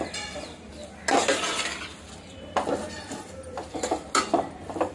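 Metal slotted spoon scraping and clinking against a stainless steel pot while stirring grated beetroot frying in ghee, in a few irregular strokes.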